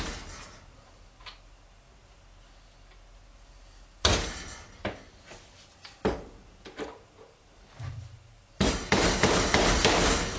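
Soft-faced mallet striking a steel punch to drive the lower bearing shaft out of a quad's rear wheel carrier. Single knocks about a second apart, then a quick run of rapid blows near the end.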